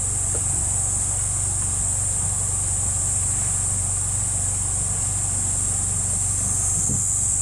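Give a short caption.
Evening chorus of insects such as crickets.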